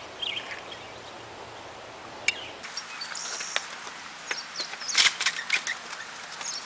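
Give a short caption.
Outdoor ambience: a steady background hiss with birds chirping now and then.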